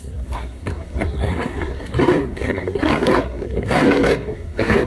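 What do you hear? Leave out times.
Close-up chewing of hard chunks of starch.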